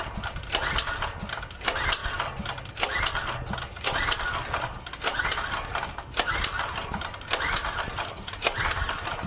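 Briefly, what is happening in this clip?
Small portable gasoline generator being pull-started with the choke on.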